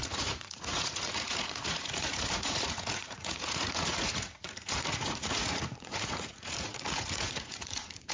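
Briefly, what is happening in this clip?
Metallised plastic snack packet crinkling and rustling as hands crumple and pull it open, with a few brief pauses.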